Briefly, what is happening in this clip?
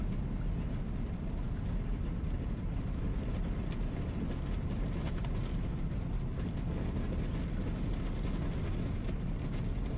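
Peterbilt 389 semi truck cruising at highway speed, heard inside the cab: a steady drone of engine and road noise.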